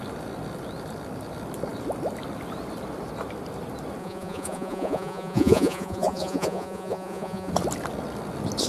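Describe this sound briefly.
Seawater sloshing and lapping at a harbour wall.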